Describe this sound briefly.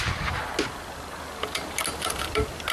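Hatsan Nova Compact PCP air rifle in 5.5 mm firing a single shot: one sharp crack with a short tail, and a fainter snap a moment later.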